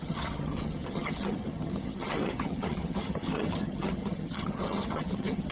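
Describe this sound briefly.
Close-miked eating: a man chewing a mouthful of rice with lip smacks, and his fingers scraping and picking food from a foam takeaway box, heard as irregular sharp clicks and small crunches. A steady low hum sits underneath.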